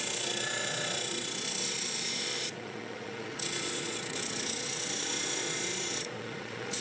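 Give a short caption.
Belt grinder running with a metal knife liner pressed against the abrasive belt to shape it. A steady grinding hiss rides over the motor's hum and breaks off briefly several times as the piece is lifted off the belt.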